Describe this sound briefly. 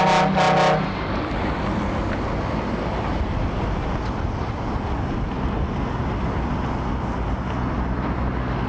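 Lorries, vans and cars driving round a roundabout, engines running and tyres on the road surface.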